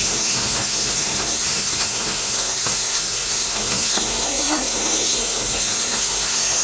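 Steady hiss of steam from a narrow-gauge steam tank locomotive, as its train of coaches rolls past.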